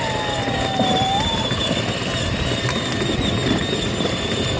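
Battery-powered ride-on toy car driving over interlocking paving stones: its hard plastic wheels rumble and rattle, with a thin steady whine from the electric drive.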